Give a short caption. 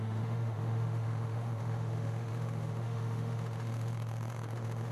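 Supercharged V8 of an outlaw Mustang drag car idling with a steady low rumble.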